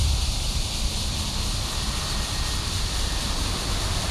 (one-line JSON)
{"title": "Ln., Sec. Jiulong, Zhongxing Rd., Longtan Dist. - Cicadas and Traffic sound", "date": "2017-07-25 08:32:00", "description": "Cicadas and Traffic sound, Birds sound", "latitude": "24.88", "longitude": "121.24", "altitude": "218", "timezone": "Asia/Taipei"}